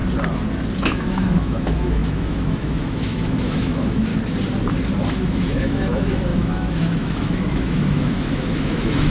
Ascolto il tuo cuore, città. I listen to yout heart, city. Several chapters **SCROLL DOWN FOR ALL RECORDINGS** - Shopping Tuesday afternoon in the time of COVID19 Soundwalk
"Shopping Tuesday afternoon in the time of COVID19" Soundwalk
Chapter XXIX of Ascolto il tuo cuore, città, I listen to your heart, city
Tuesday March 31 2020. Shopping in the supermarket at Piazza Madama Cristina, district of San Salvario, Turin 22 days after emergency disposition due to the epidemic of COVID19.
Start at 4:07 p.m., end at h. 4:56 p.m. duration of recording 48’43”
The entire path is associated with a synchronized GPS track recorded in the (kml, gpx, kmz) files downloadable here: